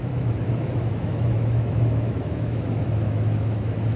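A steady low machine hum over a busy background noise, a little louder after the first second.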